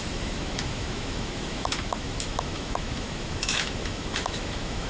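About ten sharp, irregularly spaced clicks over a steady low hiss, with a short rustle a little past halfway.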